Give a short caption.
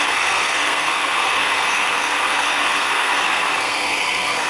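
Electric heat gun blowing steadily: an even rush of air with a faint fan-motor hum, heating the polyethylene hull of a kayak to soften it for plastic welding.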